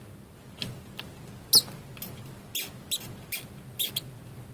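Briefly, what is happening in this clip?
A smooth knob-tailed gecko seizing and chewing a pinkie mouse.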